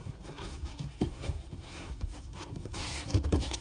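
Cardboard scraping and rubbing with scattered knocks as a large cardboard shipping box is handled and opened, the rustling growing louder toward the end.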